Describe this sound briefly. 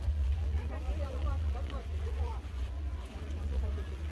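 Voices of a walking group talking in the background over a steady low rumble.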